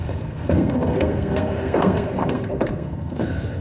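Irregular metallic clicks and rattling from the pickup mechanism of a New Holland Roll-Belt 450 round baler being worked by hand.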